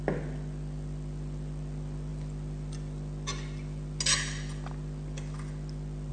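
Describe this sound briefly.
Metal spoon and fork clinking and scraping against plates now and then while food is scooped up.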